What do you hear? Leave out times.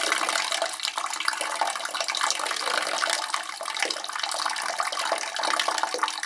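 A man's urine stream splashing steadily into toilet bowl water.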